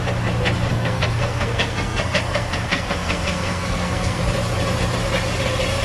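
Distant steam locomotive working towards the station, its exhaust beats a quick faint rhythm that fades out about halfway, over a steady low hum.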